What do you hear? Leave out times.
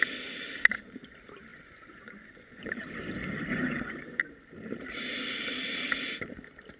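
Scuba diver breathing through a regulator, heard underwater through a GoPro housing.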